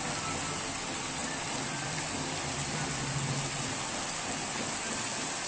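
Jackfruit and potato curry sizzling in the pan, a steady even hiss.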